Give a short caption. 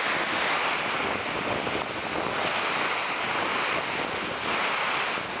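Ocean surf breaking on a sandy beach: a steady, unbroken hiss of waves.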